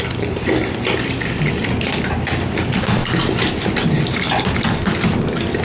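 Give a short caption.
Close-miked chewing and mouth sounds of a man eating a rice dish. A metal fork clicks and scrapes irregularly in a plastic takeout container.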